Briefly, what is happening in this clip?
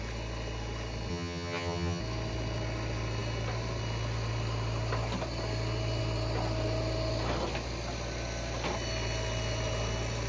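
Heavy diesel engine running steadily at low speed, with a few light knocks and clanks between.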